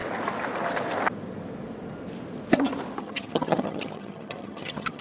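Tennis ball struck by rackets and bouncing on a hard court: a sharp serve strike about two and a half seconds in, then a few more hits and bounces of the rally. Before that, crowd noise stops abruptly at a cut.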